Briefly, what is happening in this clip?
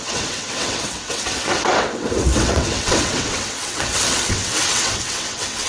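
Rustling and crinkling of packing material and bubble wrap in a cardboard box as an item is dug out and lifted, with several knocks against the box.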